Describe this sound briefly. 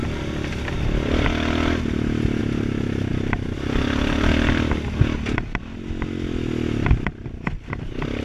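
Single-cylinder engine of a Honda Foreman 500 ATV through its aftermarket HMF exhaust, revving up and dropping back again and again as the throttle is worked on a rough trail.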